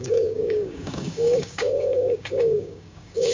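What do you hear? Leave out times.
A pigeon cooing: a run of low coos in repeated phrases of four or five notes.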